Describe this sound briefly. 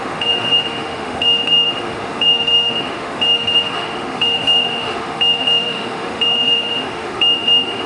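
Steady hum of heat-treatment furnace plant machinery with several steady tones.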